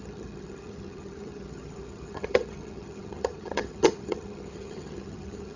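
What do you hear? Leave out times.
A plastic teapot lid being fitted onto a glass teapot with a plastic infuser.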